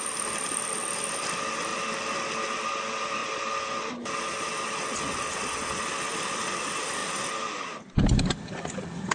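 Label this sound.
machine tool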